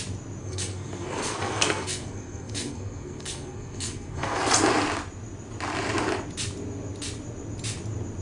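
Hand trigger spray bottle squeezed over and over, short spritzes about one or two a second, with three longer, louder hissing bursts in the middle.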